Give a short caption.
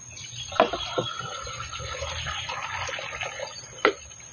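Water poured from a small plastic jerrycan into the tank of a knapsack sprayer.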